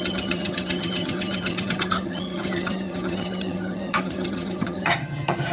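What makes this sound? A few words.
knife chopping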